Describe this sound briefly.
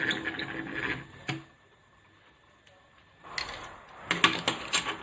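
Handling noise at a workbench: hands working a multimeter, its test probes and the wooden-cased telephone's parts.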